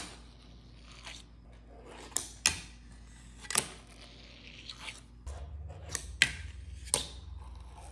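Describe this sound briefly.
Fingerboard clacking on a granite countertop as tricks are done: about nine sharp clacks of the board popping and landing on the stone, with lighter scraping and rolling between them.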